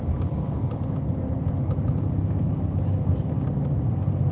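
2011 NABI 40-SFW transit bus running, its Cummins ISL9 diesel engine and ZF Ecolife 6AP-1400B automatic transmission giving a steady low drone with a faint steady whine and a few light clicks.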